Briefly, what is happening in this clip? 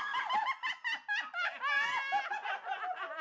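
Loud, high-pitched laughter in quick repeated bursts, carrying on without a break.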